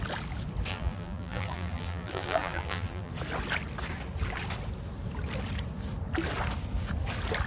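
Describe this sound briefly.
Steady low rumble of wind and sea on a shoreline.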